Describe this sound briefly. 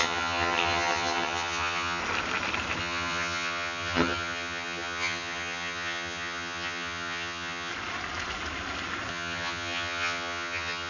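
A steel ladle stirring a pot of vegetable curry freshly mixed with ground coconut paste, with scattered sharp clinks of metal on the steel pot over a steady sizzling simmer.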